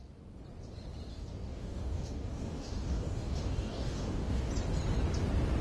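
Outdoor park ambience fading in: a steady low rumble of background noise with faint, scattered bird chirps.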